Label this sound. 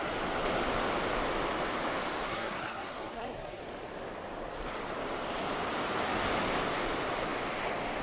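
ocean waves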